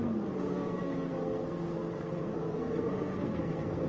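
John Deere 3046R compact tractor's diesel engine running steadily while clearing snow with the loader; its pitch drops a step about a third of a second in, then holds even.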